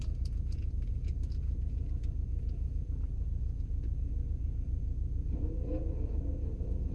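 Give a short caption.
Built 2.5-litre turbocharged flat-four of a 2011 Subaru WRX STI idling, heard from inside the cabin as a steady low rumble.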